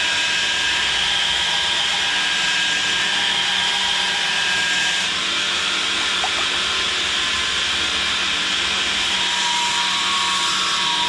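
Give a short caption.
Belt grinder running steadily with a small steel kiridashi blade held against the abrasive belt: a continuous grinding hiss over the motor's steady whine.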